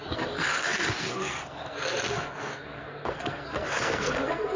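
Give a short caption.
Partly filled plastic water bottle knocking down onto a hard kitchen countertop as it is flipped.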